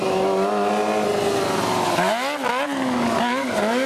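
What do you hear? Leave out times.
Stunt motorcycle engine held at fairly steady revs through a wheelie, with a few changes in pitch.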